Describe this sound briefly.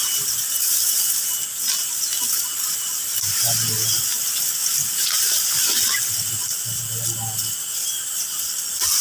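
Hill rice being harvested by hand, with scattered sharp clicks as the stalks are cut, against a steady high buzz of insects.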